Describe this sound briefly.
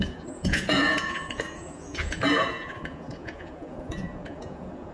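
Glass bowl clinking against a glass serving bowl as a roasted butternut squash and rocket salad is tipped from one into the other: three clear clinks, each ringing briefly.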